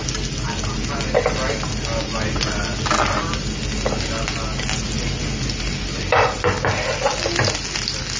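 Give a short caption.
Chopped garlic sizzling in hot oil in a nonstick frying pan.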